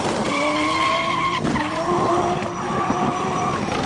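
Hot oil sizzling around french fries in a frying pan, with a held squealing tone of several pitches over the hiss that breaks off and resumes.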